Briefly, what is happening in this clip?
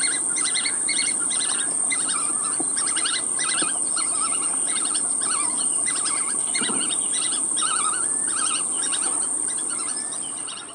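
Birds chirping over a steady high-pitched whine.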